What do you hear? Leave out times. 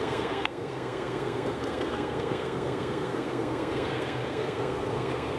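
Electric blower fan running steadily, forcing air up through the charcoal bed of a homemade foundry furnace, a constant rush of air and fire over a low motor hum.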